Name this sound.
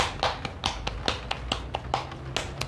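hand patting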